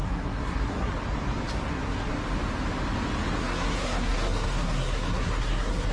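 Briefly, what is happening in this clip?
Street traffic on wet asphalt.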